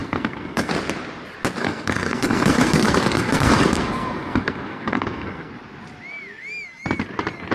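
Fireworks going off overhead: a fast run of bangs and crackling that is densest about two and a half seconds in and then thins out. A brief warbling whistle sounds near the end.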